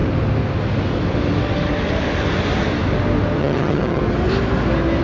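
Steady street traffic noise, swelling briefly about two seconds in.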